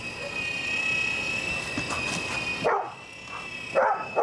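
A golden retriever barking at a hovering toy RC helicopter: three sharp barks in the last second and a half. The helicopter's small electric rotor motor gives a steady high-pitched whine underneath.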